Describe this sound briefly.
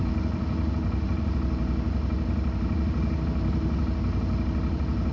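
Off-road vehicle engine idling steadily close by.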